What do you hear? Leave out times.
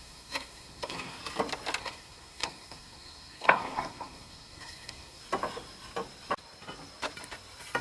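Clay roof tiles clinking and clacking as they are set one by one onto wooden roof battens and against each other: irregular sharp knocks, each with a short ringing tail.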